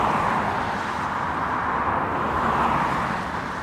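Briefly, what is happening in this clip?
Antonov An-124's four D-18T turbofan engines in reverse thrust on the landing roll: a steady rushing jet noise with a low rumble beneath.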